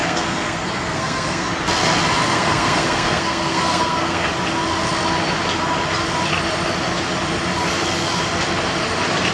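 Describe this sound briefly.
Heavy construction machinery running steadily.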